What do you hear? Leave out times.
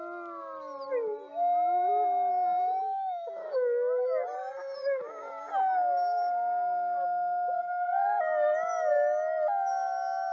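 Wolves howling in chorus: several overlapping long howls, one held steady on a single pitch while others slide up and down around it.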